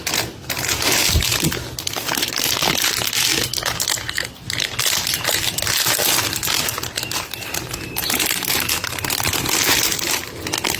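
Plastic cracker packaging crinkling as it is handled, in repeated bursts starting about half a second in.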